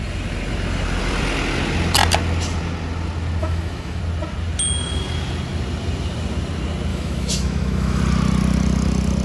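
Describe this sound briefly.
Heavy diesel trucks and a bus passing close by, with engines running and road traffic noise.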